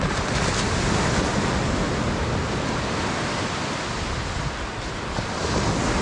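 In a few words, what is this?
ocean waves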